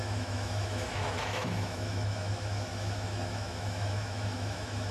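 Folding bathroom door rattling briefly as it is pushed open, about one and a half seconds in, over a steady low hum.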